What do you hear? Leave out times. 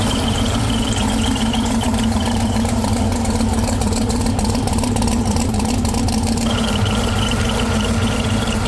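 Supercharged 427 ci LS V8 idling steadily, with a steady high-pitched whine over the low exhaust note.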